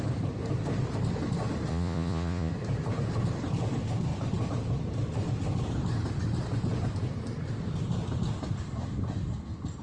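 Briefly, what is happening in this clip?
Coaches of a passenger express train rolling past at speed: a loud, steady rumble of wheels on rails with a clickety-clack over the rail joints.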